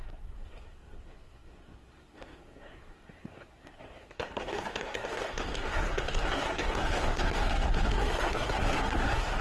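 A galloping horse's hoofbeats on turf, approaching. They are quiet at first, then grow louder from about halfway through and are loudest near the end.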